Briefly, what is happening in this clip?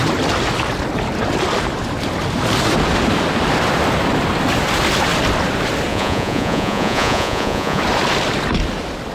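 Wind buffeting the microphone over rushing water and breaking surf around a kayak being paddled through waves, with repeated splashes from the paddle strokes.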